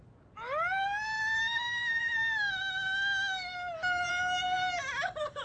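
A woman in labour screaming in pain: one long high scream that rises at the start and is held for about three seconds, then breaks into a second, shorter one.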